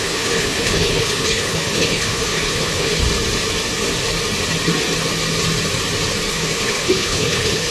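Diced potatoes frying in oil in a kadhai, giving a steady, even sizzle. A soft low thump comes about three seconds in.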